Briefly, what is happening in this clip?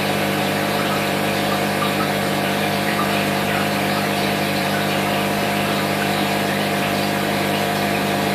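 Aquarium air pump and filter humming steadily, several held tones over a soft hiss.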